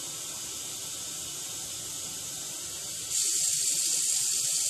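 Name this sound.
water tap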